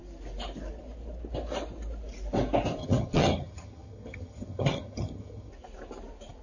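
A few knocks, then a heavier thump about three and a half seconds in and another knock near five seconds, from work down in the open brick burial vault, over a steady low rumble.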